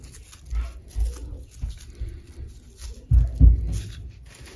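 Dull thumps and knocks from handling the vacuum's plastic brush roll, with light rustling between. The knocks are uneven: a strong one right at the start and the loudest pair a little past halfway.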